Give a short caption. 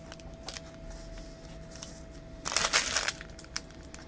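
Trading card pack wrappers crinkling and tearing as packs are opened.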